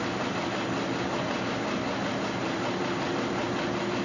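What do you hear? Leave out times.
Web printing press line with its Tamarack splicer running: a loud, steady machine noise with a low hum.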